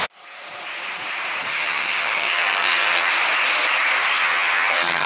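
Spectators applauding in a sports hall. The sound cuts out abruptly just after the start, fades back in over about two seconds, and then holds steady.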